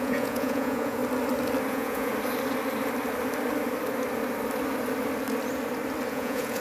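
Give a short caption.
A wild colony of Asian honeybees (Apis cerana), dug open in the ground and disturbed, buzzing in a steady, dense hum. A few brief clicks sound over it.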